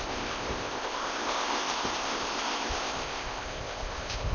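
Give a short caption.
Ocean waves and the churning wake rushing past the stern of a sailing catamaran under way, with wind buffeting the microphone.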